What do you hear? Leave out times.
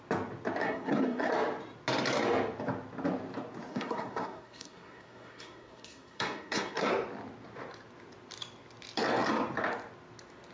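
Cleco sheet-metal fasteners being pulled one by one out of an aluminium wing skin with cleco pliers.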